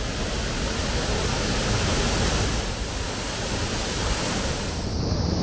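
Rushing water of a waterfall and stream, loud and steady, close to the microphone; the sound of the water changes about four and a half seconds in.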